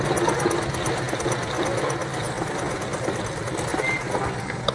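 Salika hand-turned domestic sewing machine stitching cloth, a rapid, even clatter of the needle mechanism that stops near the end.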